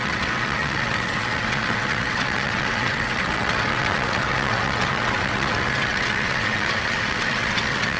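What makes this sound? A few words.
model train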